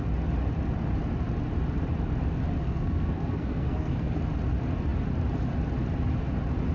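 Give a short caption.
Steady low road and engine noise inside a car's cabin while driving at highway speed.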